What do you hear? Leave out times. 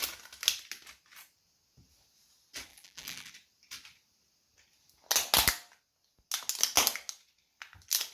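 Model train cars cracking and snapping under a sneaker sole being pressed down on them, in repeated bursts of crunching and sharp cracks.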